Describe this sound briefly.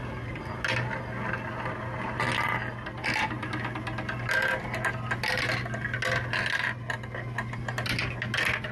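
Marbles rolling and clattering through plastic marble-run track, chutes and spiral funnels: many irregular sharp clicks and rattles as they hit and drop between pieces. A low steady hum runs underneath.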